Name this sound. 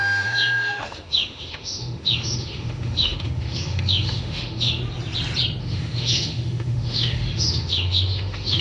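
birds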